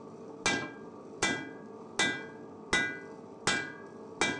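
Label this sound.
anvil hammering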